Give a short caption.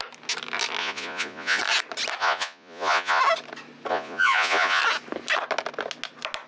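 A clear plastic bottle being crushed under a heavy work boot, crackling and squeaking. It comes in repeated presses, about eight bursts, with high wavering squeals among the crackles.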